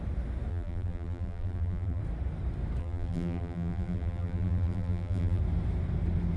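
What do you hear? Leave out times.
A steady low rumble of background machinery, with a few faint small clicks as wire nuts are twisted onto the motor's leads.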